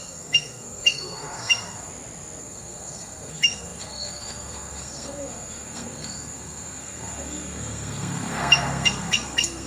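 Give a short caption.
Outdoor nature sound.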